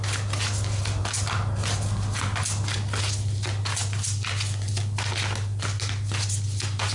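Tarot cards being handled and shuffled, a quick irregular run of light clicks and snaps, over a steady low hum.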